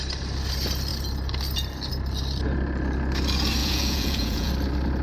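Shovels scraping through and scooping up heaps of shattered window glass, the shards clinking and crunching, over the steady low hum of a skid-steer loader's engine running.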